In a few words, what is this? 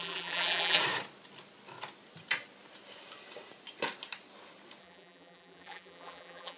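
cordless drill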